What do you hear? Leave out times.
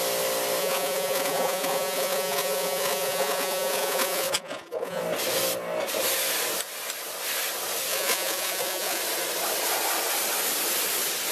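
Pressure washer jet spraying hard against a truck's undercarriage and wheel well: a loud, steady hiss of water.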